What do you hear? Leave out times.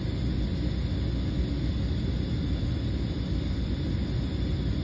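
Steady cabin noise of a Southwest Airlines Boeing 737 on descent: engine and airflow rumble, heaviest in the low end, with a faint steady high whine.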